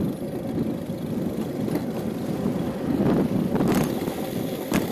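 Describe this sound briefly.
Steady rumble of a bicycle ride on asphalt, with wind on the microphone and tyre noise, broken by frequent short rattles and clicks from the bike.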